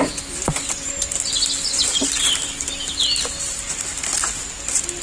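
Stiff green leaf strips rustling and crackling as they are bent and bunched by hand around a bottle, with two sharp snaps about half a second apart near the start. Birds chirp now and then in the background.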